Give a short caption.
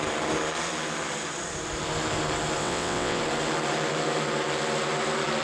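UAV America Eagle XF multirotor drone's propellers buzzing steadily in flight, a stack of even tones.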